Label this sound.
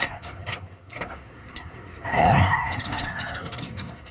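rooster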